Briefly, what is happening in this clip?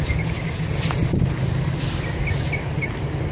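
Wind rumbling on the microphone.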